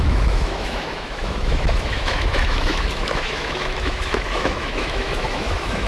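Wind rumbling on the microphone, easing about half a second in, over waves washing against breakwater rocks. Scattered plastic clicks from a tackle box of lures being opened and handled.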